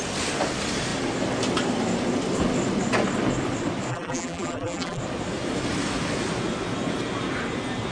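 A Sapporo streetcar running on its rails, a steady rumble of wheels and motor with a few sharp clicks from the wheels and track.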